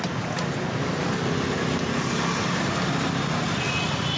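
Steady road traffic rumbling past, with a few faint clicks over it.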